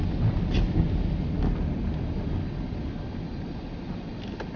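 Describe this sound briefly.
Steady low road and engine rumble heard from inside a slowly moving car.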